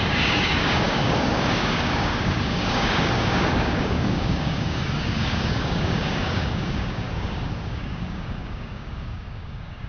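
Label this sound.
jet engine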